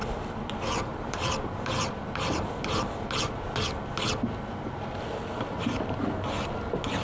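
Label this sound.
file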